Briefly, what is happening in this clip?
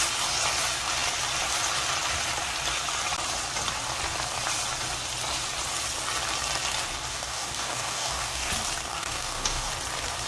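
Strips of pork sizzling steadily as they are stir-fried in a nonstick wok, with a few sharp clicks.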